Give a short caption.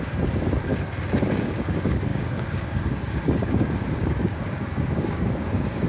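Motorcycle engine coming in abruptly and running as the bike rides along.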